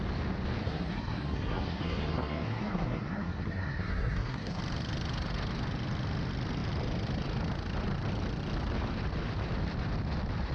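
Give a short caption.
Go-kart engine running hard at racing speed, heard from a camera mounted on the kart itself, loud and steady throughout with a dense rushing noise over the engine note.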